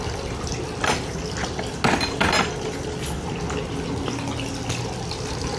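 Steady trickling and dripping of water from a tiered garden fountain, broken by a few sharp clicks about half a second in and again around one and a half seconds in.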